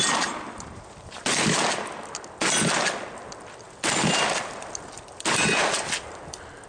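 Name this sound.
gunshot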